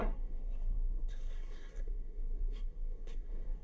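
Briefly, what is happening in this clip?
Metal spoon stirring dry flour and cornmeal in a mixing bowl.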